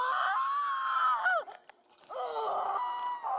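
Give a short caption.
A woman screaming.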